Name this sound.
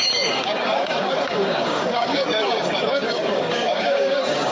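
bell, voices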